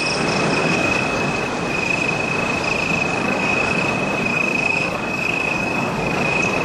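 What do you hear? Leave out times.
Crickets chirping in a steady, faint, high-pitched trill over soft background hiss.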